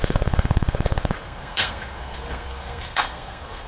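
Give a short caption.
Scattered sharp clicks and knocks, irregularly spaced.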